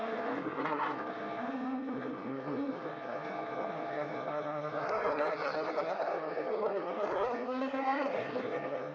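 Several cars, a Scion FR-S among them, driving through a circuit corner, their engine notes overlapping and one climbing steadily in pitch as it accelerates away, loudest in the second half.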